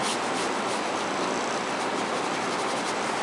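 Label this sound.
paintbrush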